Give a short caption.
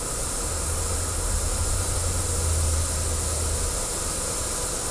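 Airbrush spraying white paint.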